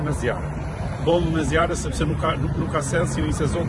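A man talking over the low, steady rumble of cars passing on the road.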